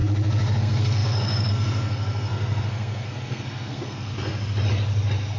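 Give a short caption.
Freight train wagons rolling past close by.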